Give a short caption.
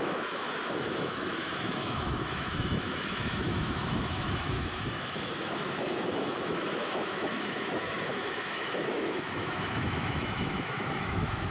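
Airbus A330-300's twin turbofan engines running at low taxi power as the airliner taxis, a steady jet hiss and whine that keeps an even level throughout.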